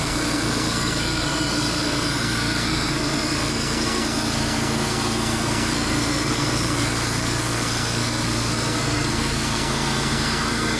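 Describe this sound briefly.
Portable sawmill's engine running steadily at constant speed, with no break or change in level.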